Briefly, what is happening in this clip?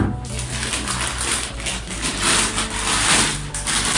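Packaging being pulled off an AV receiver.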